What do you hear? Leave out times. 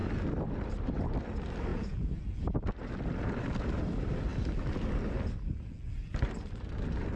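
Wind rushing over the action camera's microphone and a mountain bike's knobby tyres rolling on packed dirt, with brief lulls several times as the bike clears jumps and sharp clacks of the bike rattling on landings.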